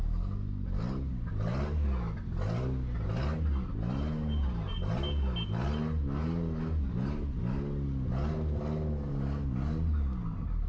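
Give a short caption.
Toyota Starlet EP82's converted 4E-FTE turbocharged four-cylinder engine being revved.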